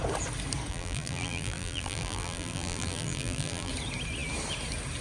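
A small bird chirping faintly in a string of short calls over quiet pond-side ambience with a low, steady rumble.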